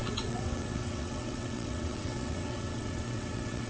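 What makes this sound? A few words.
potter's wheel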